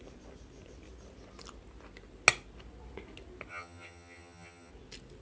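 Close-miked chewing of soft baked pasta with melted mozzarella, with small wet mouth clicks throughout. One sharp clink of the metal fork about two seconds in.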